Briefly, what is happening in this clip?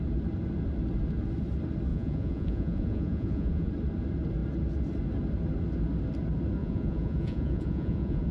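Steady cabin noise of a Ryanair Boeing 737 taxiing after landing: a low engine rumble with faint whining tones over it, heard from inside the cabin.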